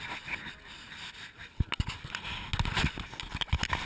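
Zip-line gear clicking and knocking: a run of sharp, irregular clicks starting about two seconds in, over a faint hiss.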